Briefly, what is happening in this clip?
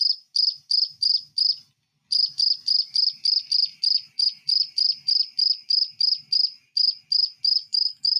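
A cricket chirping as it rubs its wings together.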